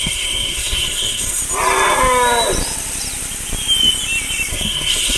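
A single animal bellow about two seconds in, falling in pitch over about a second, with short faint high bird chirps now and then over a steady background.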